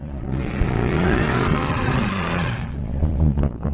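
A car driving past on wet pavement. Its engine note rises and then falls over about two seconds, with a strong hiss of tyres on wet asphalt.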